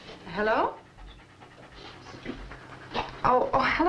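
A dog panting, with a brief woman's voice on the telephone about half a second in and again near the end, over a faint steady hum.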